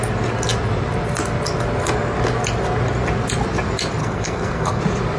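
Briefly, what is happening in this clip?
Close-miked chewing of raw fish slices: scattered soft, wet mouth clicks and smacks.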